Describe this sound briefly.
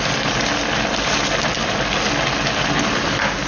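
Chapagetti noodles and black-bean sauce sizzling in a frying pan, with chopsticks clicking against the pan now and then as they stir.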